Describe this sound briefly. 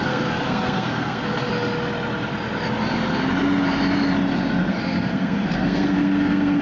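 JCB 3DX backhoe loader's diesel engine running under load as the machine drives carrying a heavy concrete pipe in its front bucket, the engine speed rising and falling a few times.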